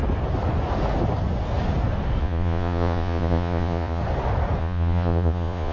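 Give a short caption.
Wind rushing over the microphone, with skis scraping across packed, groomed snow during a downhill run.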